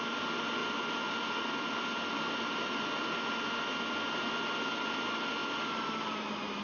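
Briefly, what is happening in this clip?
Modified corded electric leaf blower running as a burner air supply: a steady motor whine over rushing air.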